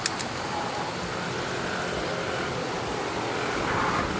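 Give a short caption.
Steady hum of running engines.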